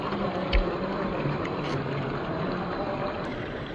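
Electric motor and geared drivetrain of an RC rock crawler (Axial SCX10 II with a 540 35T brushed motor) whining and buzzing as it crawls over rock, its pitch stepping up and down with the throttle. There is one low knock about three-quarters of a second in as the truck shifts on the rock.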